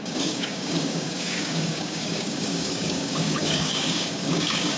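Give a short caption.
Kitchen tap running onto a gutted catfish held under it in a stainless-steel sink, the water splashing unevenly off the fish as it is rinsed.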